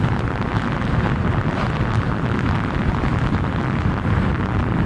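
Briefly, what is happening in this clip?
Steady rush of wind buffeting the microphone, mixed with the road and engine noise of a vehicle moving at speed.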